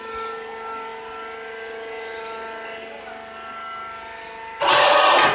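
Wood shaving baler machinery running with a steady whining hum, broken by a short, loud rush of noise about four and a half seconds in.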